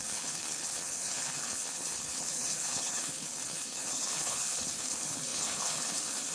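MIG welding arc from a Lincoln Electric Weld Pack 175 HD running argon/CO2 shielding gas, laying a bead on steel angle iron: a loud, steady arc noise with a brief break about halfway, cutting off near the end. The welder thinks it sounded good, a sign the machine settings are right.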